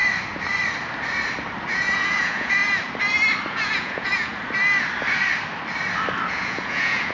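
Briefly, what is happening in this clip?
A flock of crows cawing, many calls overlapping without a break.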